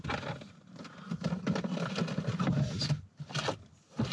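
Food packs being put into a plastic portable electric cool box: scrapes and rustling, then a series of sharp knocks and clicks as the lid is shut near the end.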